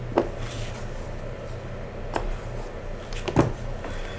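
Three light clicks from hard plastic card holders being handled, the last one the loudest, over a low steady hum.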